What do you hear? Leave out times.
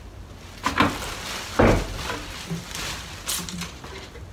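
Unpacking a new benchtop thickness planer: plastic wrapping and small parts bags rustling, with irregular knocks and clunks of the machine and its parts being handled on the bench.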